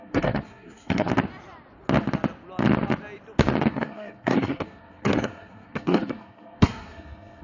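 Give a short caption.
Daytime aerial firework shells bursting overhead.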